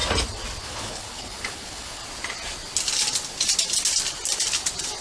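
Light metal clicks and rattles from tongs and wire racks being handled at an open electric smoker: a few clicks at the start, then a quick run of sharp clicks from about three seconds in.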